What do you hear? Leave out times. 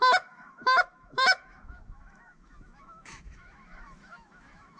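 Geese honking.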